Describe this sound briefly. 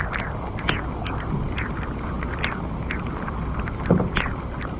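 Rain falling, with many irregular drop hits close by.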